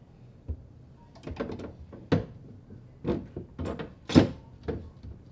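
A refrigerator's glass shelf in its plastic frame being slid onto its support rails and seated: a string of light knocks and scrapes, the loudest a little past halfway.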